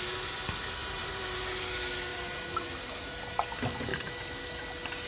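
Coolant rushing through the inverter cooling system of a second-generation Toyota Prius, circulated by the inverter coolant pump: a steady watery hiss with a faint steady hum under it. A few light clicks come a little after three and a half seconds in.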